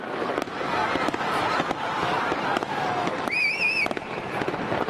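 Fireworks going off: a rapid run of bangs and crackles over a continuous rumble, with a brief warbling whistle about three and a half seconds in.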